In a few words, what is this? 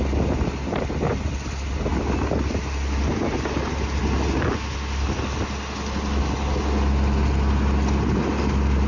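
boat engine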